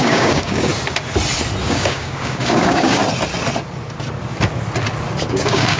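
Aluminum sheet and bubble wrap rustling and scraping in several short bursts as the metal pieces are handled, over a steady low hum.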